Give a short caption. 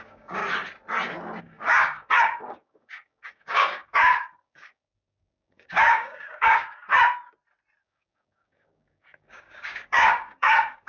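Bichon Frise barking in play: runs of short, sharp barks in quick succession.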